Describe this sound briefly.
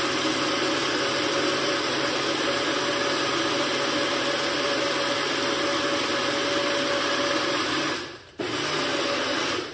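Personal bullet-style blender running, blending pomegranate seeds with water.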